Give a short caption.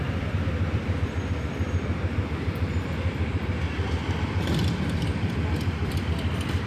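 Harley-Davidson V-twin engine running at low revs: a steady, low, pulsing rumble.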